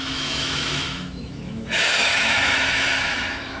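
A woman takes a deep breath in through a yoga side stretch: a soft breath in for about two seconds, then a longer, louder breath out as she comes up from the stretch.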